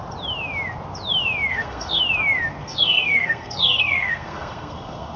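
Male northern cardinal singing: a phrase of five clear whistles, each sliding down from high to lower pitch, repeated a little under once a second, starting about half a second in.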